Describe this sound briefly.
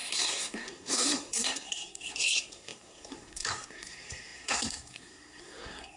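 Ceramic bowl and metal fork clinking and knocking against dishes.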